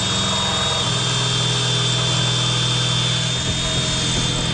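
Cordless drill running at a steady speed with a high whine, its bit boring into the rust-eaten heads of steel wood screws to cut them off.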